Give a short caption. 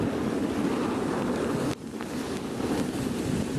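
An inner tube sliding fast down a tubing lane.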